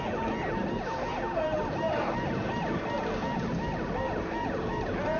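Sirens of emergency vehicles, several sounding at once in quick, repeated falling sweeps.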